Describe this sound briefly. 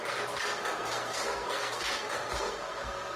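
1956 Bell & Howell Robomatic slide projector changing slides automatically in reverse.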